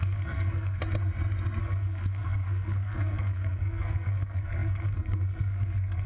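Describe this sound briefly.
Steady rumble of wind buffeting the microphone and bicycle tyres rolling over a gravel track while riding.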